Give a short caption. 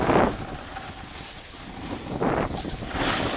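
Wind rushing over the microphone of a camera moving down a ski run.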